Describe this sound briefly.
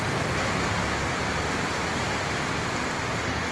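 Heavy rain pouring down steadily, an even, unbroken hiss of falling rain.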